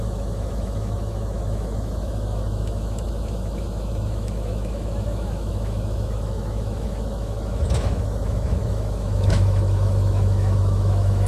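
JCB 3DX Xtra backhoe loader's diesel engine running steadily while its loader arm works against an overturned trolley, growing louder about three-quarters of the way through. A couple of sharp knocks come about two-thirds in and again a second and a half later.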